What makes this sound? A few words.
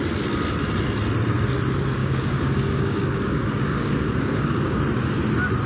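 road traffic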